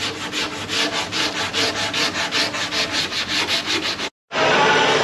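Hand sanding pad rubbed back and forth over the bare-metal body panel of a Ferrari 512 BBi, in quick even strokes about five a second, smoothing the last bits of the repair. It cuts off suddenly about four seconds in, and a steady rushing noise follows.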